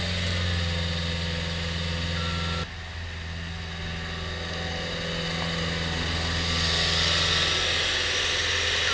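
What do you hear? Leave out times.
Cat 242B3 skid steer's diesel engine running and swelling as the machine drives and turns.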